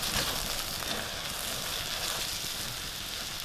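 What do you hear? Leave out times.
Onions and spices frying in oil in a cast-iron kadai, sizzling steadily, with a spoon stirring and scraping against the pan now and then.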